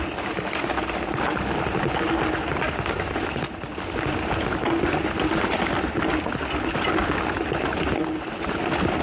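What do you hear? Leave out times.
Mountain bike riding fast down a dirt singletrack: a steady rumble of knobby tyres on the trail, with the bike rattling and knocking sharply over bumps.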